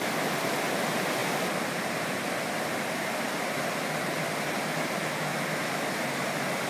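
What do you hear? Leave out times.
Floodwater rushing.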